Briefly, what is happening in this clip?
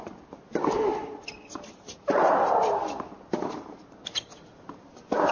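Tennis rally.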